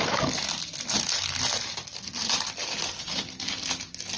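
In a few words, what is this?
plastic bag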